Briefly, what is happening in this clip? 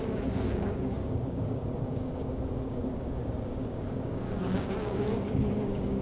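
Honeybees buzzing around their hive entrances: a steady hum of many bees.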